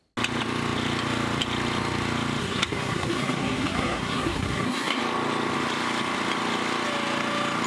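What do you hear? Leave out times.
Engine of a Central Machinery backhoe running steadily while its hydraulic bucket digs out around a tree stump.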